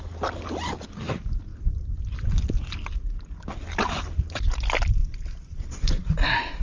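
Irregular rustling and scraping footsteps, as of someone moving through dry brush and scrub.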